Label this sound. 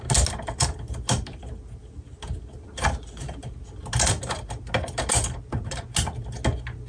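bracket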